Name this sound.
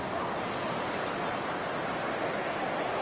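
surf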